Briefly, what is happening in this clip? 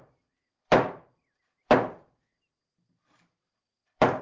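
Hammer blows on wooden floorboards: scattered light knocks and bumps.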